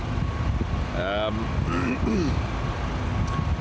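Steady, loud low rumble of outdoor background noise, with two brief wordless sounds from a man's voice about a second and two seconds in.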